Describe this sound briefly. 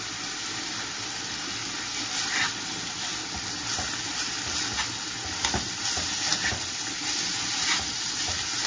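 Minced beef and mixed vegetables sizzling in a non-stick frying pan while being stirred, with scattered taps and scrapes of the utensil against the pan.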